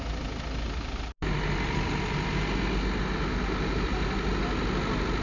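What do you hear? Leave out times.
Diesel engine of an Escorts F15 mobile crane idling steadily, with a low hum.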